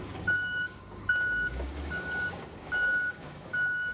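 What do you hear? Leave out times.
2005 Komatsu D65PX-15 crawler bulldozer's diesel engine running under load as the machine drives.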